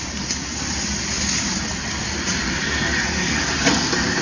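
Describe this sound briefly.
Steady outdoor background noise: an even high hiss over a low rumble.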